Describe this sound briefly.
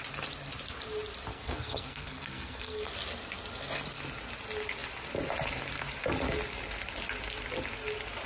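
Pork backbone pieces frying and browning in oil in a pan: a steady sizzle with crackles, and a spatula now and then scraping and knocking against the pan.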